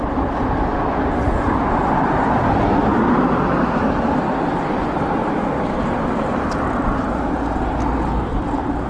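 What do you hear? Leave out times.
Bicycle riding over paving slabs: steady tyre-rolling and rattling noise, with wind rumbling on the microphone in gusts and short knocks as the wheels cross the joints between slabs.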